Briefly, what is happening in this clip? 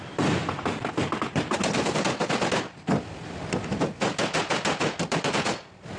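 Hammer blows on the dented aluminum gunwale of a Sportspal canoe, knocking the crushed metal back into shape.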